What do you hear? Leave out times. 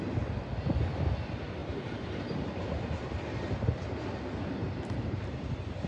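Long intermodal freight train rolling steadily past, the wagons' wheels running on the rails, with wind noise on the microphone.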